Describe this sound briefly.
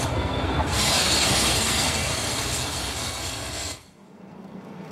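Cabin noise inside a KiHa 185-series diesel railcar on the move.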